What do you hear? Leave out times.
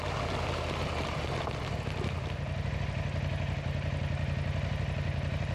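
KTM 890 Adventure R Rally's parallel-twin engine running steadily while riding.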